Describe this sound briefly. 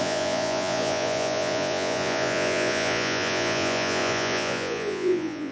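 Black Goblin ECV002B-19 cylinder vacuum cleaner running on carpet, a loud rushing suction noise with a steady motor whine.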